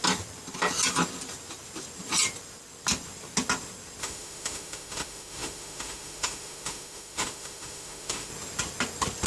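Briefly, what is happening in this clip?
Irregular sharp clicks and taps from hands wiring miniature circuit breakers: a screwdriver working the terminal screws and a wire knocking against the plastic breaker cases.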